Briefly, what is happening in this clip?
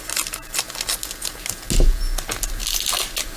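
Foil trading-card booster pack wrapper crinkling and crackling as it is cut open with scissors and the cards are slid out.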